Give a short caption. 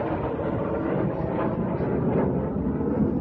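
Jet engines of BAE Hawk display jets flying past in formation: a steady roar that grows gradually louder as they come closer.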